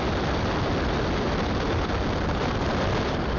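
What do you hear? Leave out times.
Tiger Moth biplane's de Havilland Gipsy Major four-cylinder engine running, mixed with a steady rush of wind, heard from the open cockpit during an aerobatic manoeuvre.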